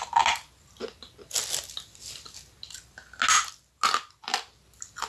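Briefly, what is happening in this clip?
Teeth biting into a very hard lump of "goat milk" edible chalk.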